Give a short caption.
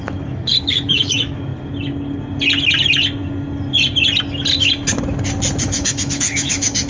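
Caged budgerigars chirping and chattering in short clusters of high calls.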